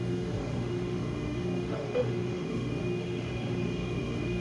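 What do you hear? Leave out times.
Table saw running steadily.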